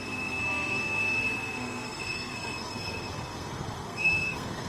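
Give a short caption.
Heavy diesel machinery running steadily at a load-handling site, a truck and a hydraulic crane at work.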